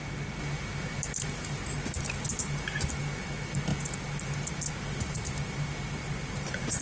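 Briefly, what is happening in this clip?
Computer keyboard being typed on: sharp keystroke clicks in irregular short runs with pauses between, over a steady low hum.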